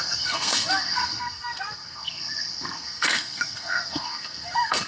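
Bundle of dry twigs and thin sticks being handled and set down, giving three sharp cracks a second or two apart.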